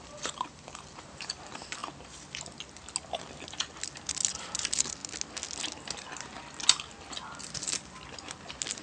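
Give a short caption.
Close-up chewing and biting of crispy fried food, fried tilapia and crispy sisig, eaten by hand, with frequent sharp, irregular crunches.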